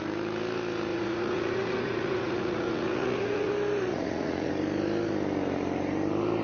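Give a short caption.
Small engine driving a rice threshing machine, running steadily under load.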